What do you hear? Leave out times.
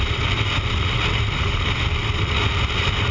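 Motorcycle cruising at steady highway speed: engine drone mixed with rushing wind, heard as an even, unbroken low rumble.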